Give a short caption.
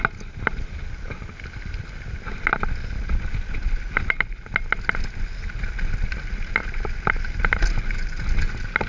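Mountain bike rolling down a stony dirt track.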